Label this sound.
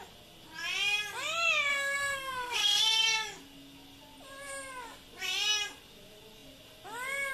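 kitten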